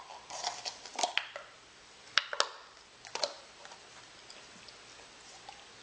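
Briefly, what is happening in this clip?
German Shepherd chewing and mouthing an empty plastic pudding cup.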